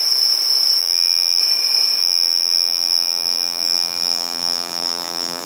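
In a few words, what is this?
cricket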